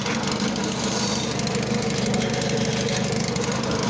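Small petrol engine running steadily, belt-driving a grass chopper's rotor, with an even, rapid firing pulse.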